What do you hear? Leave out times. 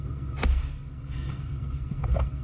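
Splitting axe striking a firewood round on a chopping block.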